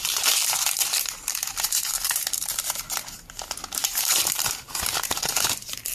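Foil booster-pack wrapper of a Pokémon TCG Shining Fates pack crinkling and rustling as it is handled and the cards are drawn out. The crackling dies down about five and a half seconds in, leaving a couple of soft clicks.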